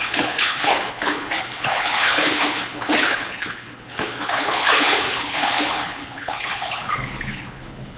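Water splashing and dripping in a bucket as a sponge is dunked and wrung out, ready for wiping down fresh caulk. The splashing dies away near the end.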